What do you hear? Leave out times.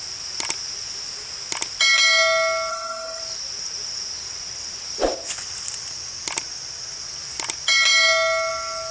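Steady high insect drone throughout.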